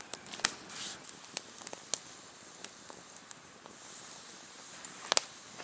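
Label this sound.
campfire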